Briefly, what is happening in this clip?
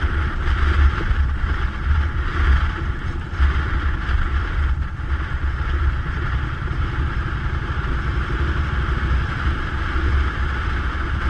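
Touring motorcycle engine running steadily at a low, even cruising pace, heard from on board, with a deep rumble under a constant hiss of wind and road noise.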